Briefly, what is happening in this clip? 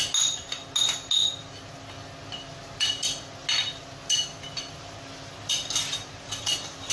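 Sharp, irregular clinks of a bowl being tapped over a frying pan to shake out the last of the mixed vegetables, each clink short with a brief high ring.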